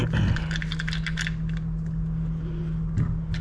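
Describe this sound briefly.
Small clicks, taps and scrapes of a pistol grip being worked onto an AR-15 lower receiver and lined up over the selector detent spring.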